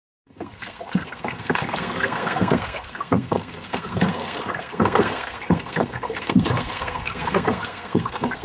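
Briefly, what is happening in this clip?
Small boat being rowed on a river.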